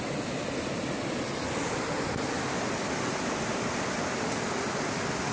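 Steady rush of river rapids, water pouring over rock ledges. One brief click about two and a half seconds in.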